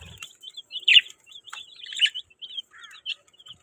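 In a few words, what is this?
chick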